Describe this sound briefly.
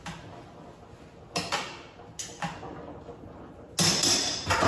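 A metal utensil clinking and knocking against a stainless steel pot while pasta is stirred: a few scattered light knocks.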